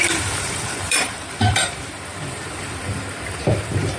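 The last of the water pouring into a cooking pot, then a stainless steel slotted spoon stirring and clinking sharply against the pot twice, with softer knocks near the end.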